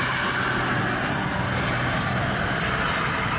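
Steady vehicle noise on a road: a truck running, with a loud, even rushing noise.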